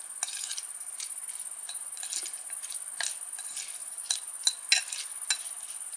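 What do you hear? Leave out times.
A serrated knife stirring salad in a glass bowl, with scattered light clicks and taps of the blade against the glass. Under it runs a steady high-pitched insect chirring.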